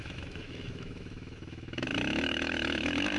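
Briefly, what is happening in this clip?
Suzuki LT-R450 sport quad's single-cylinder four-stroke engine running hard under load, the revs rising and falling as the throttle opens and closes.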